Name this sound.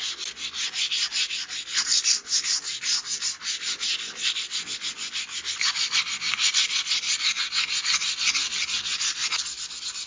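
sandpaper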